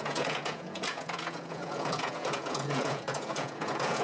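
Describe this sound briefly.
Gretzky rod table hockey game in fast play: a continuous, irregular clatter of metal control rods rattling and spinning in their slots, plastic players clacking against the puck and one another, and the puck knocking around the rink.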